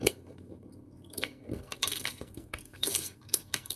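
Fine weaving wire being wound by hand around a thicker wire frame: scattered small clicks and scratchy rustles of the wire, with more of them close together in the second half.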